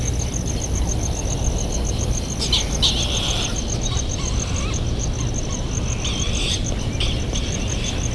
United States Minor Outlying Islands - Bonin petrel soundscape ...
Bonin petrel soundscape ... Sand Island ... Midway Atoll ... bird calls ... bonin petrels ... laysan albatross ... white tern ... black noddy ... open lavaliers on mini tripod ... back ground noise ...